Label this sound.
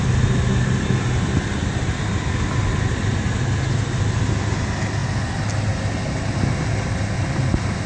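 truck engine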